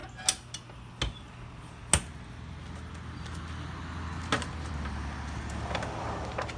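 Sharp metal clacks as the steel door latches of an insulated gravity smoker are clamped shut: a few single clicks, the loudest about half a second and one and a half seconds in. A low rumble swells in the background from about two and a half seconds in.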